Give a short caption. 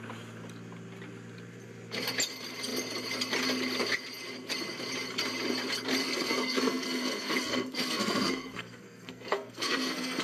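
A 3.5-tonne Takeuchi mini excavator's diesel engine running, its pitch shifting a little as the hydraulics work.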